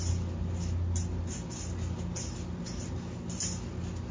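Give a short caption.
Short, scattered rustles and light scrapes of live plants and decor inside a glass terrarium as it is searched by hand, over a low steady hum.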